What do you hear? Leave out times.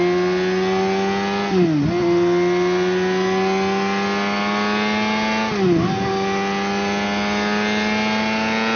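2014 Yamaha R6 inline-four sportbike engine, breathing through a Two Brothers S1R slip-on exhaust, pulling hard on a chassis dyno. The revs climb from low.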